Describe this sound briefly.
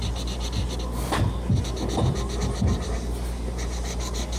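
Yellow felt-tip marker scratching and rubbing faintly across paper as an area is coloured in.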